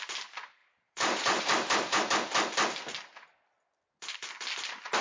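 AR-15-style rifle firing rapid strings of shots, about seven a second. There is a short burst at the start, a longer string of about a dozen from about a second in, a pause, then another string near the end.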